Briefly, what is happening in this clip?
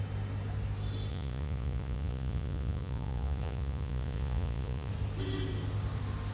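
Aquarium pump running with a steady low electric hum.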